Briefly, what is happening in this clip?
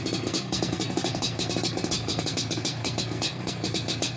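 1987 Suzuki LT500R Quadzilla's 500 cc two-stroke single idling through an FMF Fatty expansion chamber and Powercore silencer.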